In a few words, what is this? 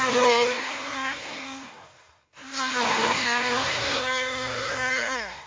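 hand blender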